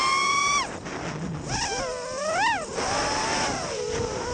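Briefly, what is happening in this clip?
Brushless motors and propellers of a 5-inch FPV racing quadcopter whining.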